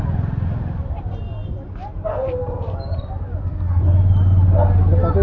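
Indistinct background voices over a steady low rumble, which grows louder in the second half.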